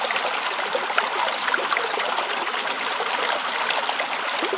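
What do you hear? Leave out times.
Stream water running and babbling steadily.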